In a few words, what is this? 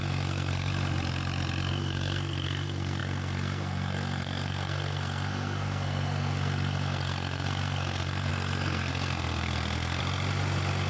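tractor engine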